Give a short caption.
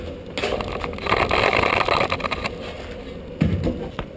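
Parkour landings and shoe scuffs on concrete and stone, heard through an action camera's own microphone.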